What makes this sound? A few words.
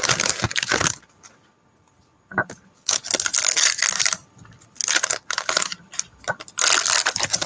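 card pack wrapper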